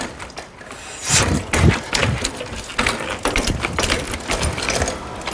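Mountain bike hopping onto a wooden bench: a few heavy thumps of the tyres landing on the wooden slats about a second in, then a run of sharp knocks, clicks and rattles from the bike on the wood.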